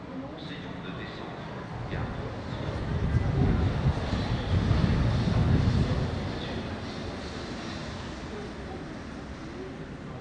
Entering metro startion St. Paul, Paris (A bit windy at the end). Binaural recording.